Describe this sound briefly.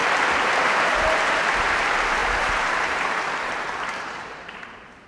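Audience applauding steadily.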